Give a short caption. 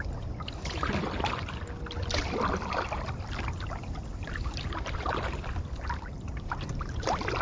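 Kayak paddle strokes: the blades dip and splash in the water again and again.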